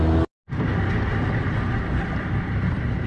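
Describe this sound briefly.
Seadoo Rotax 578 two-stroke twin in a mini jet-drive jon boat revving hard, its pitch swooping up and down again and again as the boat runs and turns.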